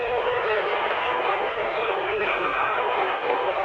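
Horror film trailer soundtrack: a steady, dense rushing noise, thin and muffled like an old tape, with a brief high tone and a few short higher tones in the second half.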